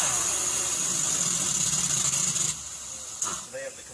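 TorcUP Raptor 1000 non-impacting pneumatic torque wrench running on a Detroit Diesel engine's main bearing bolts: a loud air hiss with a steady motor hum beneath starts suddenly and runs for nearly three seconds, then cuts off. A brief second hiss follows about a second later.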